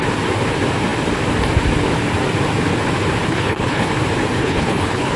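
Steady background hiss of room tone picked up by the narrator's microphone, with a faint click about one and a half seconds in.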